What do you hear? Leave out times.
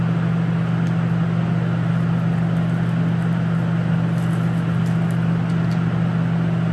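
Laminar flow hood blower running: a steady low hum under an even rush of air.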